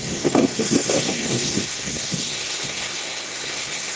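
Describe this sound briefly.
Steam locomotive 5917, a New South Wales D59 class 2-8-2, hissing steam steadily while standing.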